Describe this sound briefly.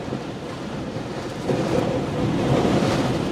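Tropical-storm winds gusting at hurricane strength with wind-driven rain.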